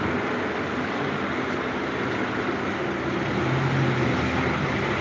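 Street traffic noise: a steady wash of vehicle engines, with one low engine hum swelling a little about four seconds in.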